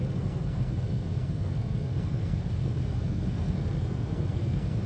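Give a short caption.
Boeing 737-800 cabin noise heard from a window seat over the wing during climb-out after takeoff: a steady low rumble of the CFM56-7B jet engines and airflow, unchanging throughout.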